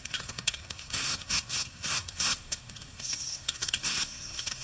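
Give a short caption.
A 1/4-inch square-notch steel trowel scraping thin-set mortar, in many quick, rasping strokes.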